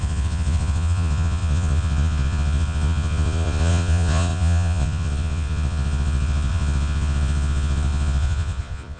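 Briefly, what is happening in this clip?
Honda H'ness CB350's single-cylinder engine idling steadily through its stock chrome exhaust.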